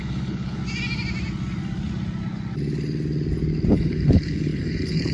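A small engine running steadily, its note getting fuller and busier about two and a half seconds in, with two sharp knocks soon after. A goat bleats briefly about half a second in.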